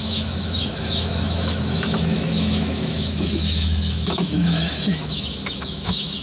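Cordless drill running steadily as it drives a screw into a small metal bracket, with a few short clicks, getting louder and harsher for about the last second.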